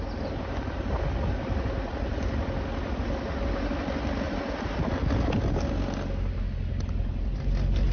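Nissan Terrano 4x4 engine running as it climbs a steep, rutted dirt track, heard from inside the cab, with a few knocks from the vehicle jolting over the ruts. The low rumble grows stronger near the end.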